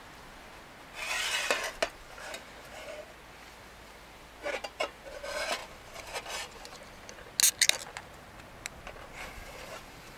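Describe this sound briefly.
Wooden chopsticks scraping and clicking against the inside of an opened tin can, in a few short bursts.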